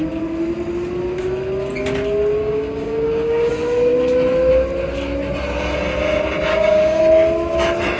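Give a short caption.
ScotRail Class 334 electric train's Alstom Onix traction motors whining as the train accelerates, the whine rising steadily in pitch throughout, over a low rumble of the running gear, heard from inside the passenger carriage.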